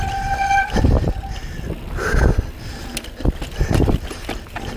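On-One Codeine mountain bike clattering down a rocky trail, with uneven hard knocks and thuds as the wheels hit rocks and drops. Near the start a squeal lasting about a second and a half, typical of the BB7 mechanical disc brakes dragging.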